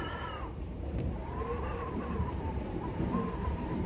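Wind whistling inside a moving subway car over the low rumble of the train running: a set of steady high tones that cut off about half a second in, then a wavering, lower howl that rises and falls.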